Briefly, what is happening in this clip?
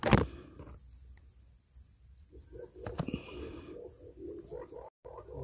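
Birds chirping in short high calls.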